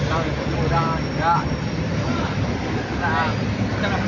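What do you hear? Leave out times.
Heavy diesel trucks and cars climbing slowly through a steep hairpin bend, a steady low engine drone with traffic noise.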